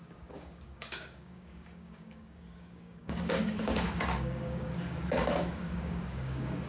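Plastic kitchen containers and lids being handled on a counter: a few sharp knocks and clicks. A steady low hum comes in about three seconds in.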